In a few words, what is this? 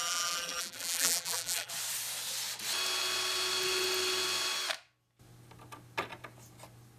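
drill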